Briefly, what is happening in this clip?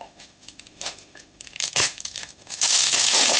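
Wax-paper trading-card pack being torn open.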